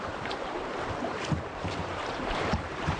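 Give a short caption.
Rushing, rippling water of a small river rapid around a kayak, with many quick small splashes.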